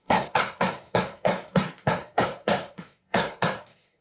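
Hands patting and slapping roti dough flat on a flour-dusted plate: a steady run of about a dozen sharp slaps, roughly four a second.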